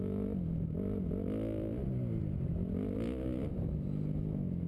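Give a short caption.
Honda CRF450 motocross bike's single-cylinder four-stroke engine heard from the rider's helmet, its pitch rising and falling over and over as the throttle is opened and shut along the track.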